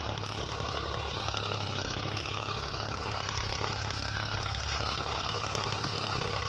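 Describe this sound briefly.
A tractor's diesel engine running steadily with a low-pitched beat.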